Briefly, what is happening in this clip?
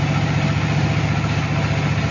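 Vertical band sawmill running steadily as its band blade saws through an old teak log: a loud, even mechanical drone that holds constant throughout.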